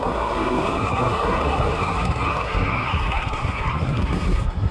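Spinning fishing reel cranked steadily, its gears whirring as line is wound in on a hooked fish; the whirr fades out just before the end. Wind rumbles on the microphone underneath.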